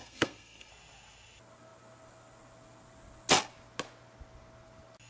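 Two arrow shots from a bow at a foam 3D deer target, about three seconds apart, each a single sharp smack. The second is followed by a fainter click about half a second later.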